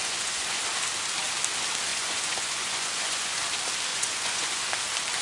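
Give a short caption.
Steady rain falling on a roof, an even hiss with scattered sharper drop taps.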